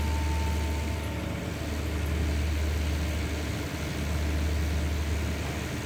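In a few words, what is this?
train engine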